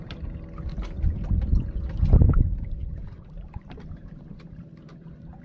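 Sea water sloshing and splashing against the side of a small wooden boat, with small knocks, over a steady low hum. A heavy low surge of water noise comes about two seconds in.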